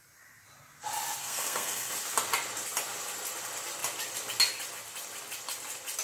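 Ground coconut masala paste dropped into hot oil in a nonstick kadai, sizzling from about half a second in. Through the sizzle come the clicks and scrapes of a spoon pushing the paste off a glass bowl and against the pan.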